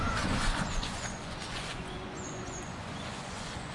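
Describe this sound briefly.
A GWR steam tank locomotive and coach running past.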